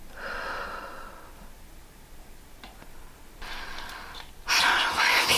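A woman's audible breathing: two long breaths out, about half a second in and about three and a half seconds in, then louder, quicker breathy sounds near the end.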